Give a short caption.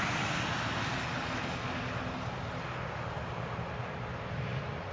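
Dornier 328 twin turboprop landing.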